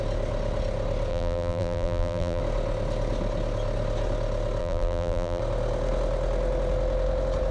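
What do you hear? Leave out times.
Old Jeep-style 4x4 driving off-road at low speed: its engine runs steadily with a low rumble, under a steady whine that lasts throughout.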